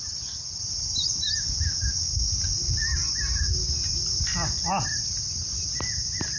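Steady high-pitched insect chorus with scattered short bird chirps in open farmland, over a low rumble. A brief pitched call rises about four and a half seconds in.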